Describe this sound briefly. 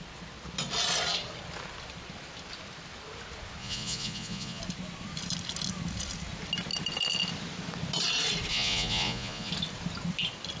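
Cooking at the kitchen.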